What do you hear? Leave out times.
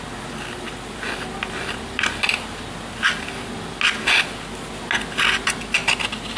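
Metal spatula tool scraping and digging pressed eyeshadow out of its compact: irregular scratches and sharp clicks as the tip hits the pan and case.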